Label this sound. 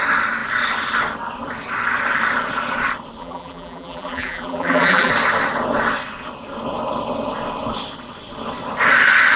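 breathing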